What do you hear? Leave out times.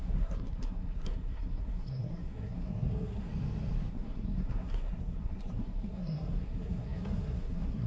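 John Deere 245 excavator's engine and hydraulics running steadily under load, heard from inside the cab, with a few short knocks.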